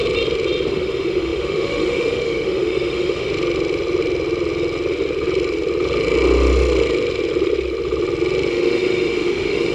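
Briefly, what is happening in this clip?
Motorcycle engine running while riding, with a steady noise of the ride around it.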